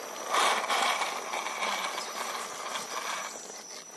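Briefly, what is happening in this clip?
Psycho'Pat Ventru MOA radio-controlled rock crawler climbing steep rock, its brushed electric motors whining while the tyres scrabble and grind on the stone. There are sudden louder scrapes and knocks.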